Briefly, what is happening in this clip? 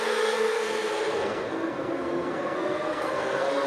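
Racing motorcycle engines on the circuit, heard at a distance: a continuous drone of several overlapping engine notes, their pitch rising and falling as the bikes accelerate and brake.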